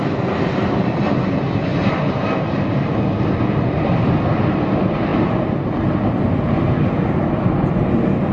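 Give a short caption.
Airbus A340-600 jet airliner with four Rolls-Royce Trent 500 turbofans climbing away overhead in a banking turn. The engines make a loud, steady jet noise throughout.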